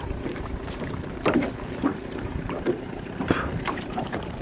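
Choppy lake water lapping around a small fishing boat, with wind on the microphone. Several short sharp sounds break through it, the loudest about one and a half and three and a half seconds in.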